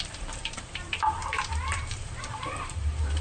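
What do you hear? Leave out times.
Fried chilies, shallots and garlic in hot oil faintly sizzling as a spatula scrapes them out of a wok into a clay mortar, with a few sharp clinks of the spatula against the pan.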